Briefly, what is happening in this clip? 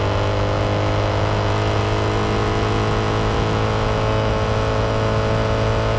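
Honda 90 motorcycle's single-cylinder four-stroke engine running hard at speed.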